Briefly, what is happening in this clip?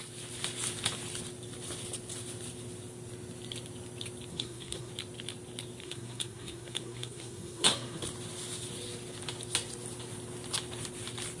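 A microfiber cloth rubbing and wiping across a laptop screen, a soft scratchy rustle with scattered sharp clicks and taps against the laptop, over a faint steady hum.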